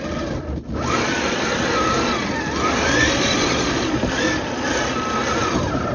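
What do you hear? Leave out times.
Redcat Gen8 Scout RC crawler's electric motor and gears whining in throttle bursts under the load of pushing snow with its plow.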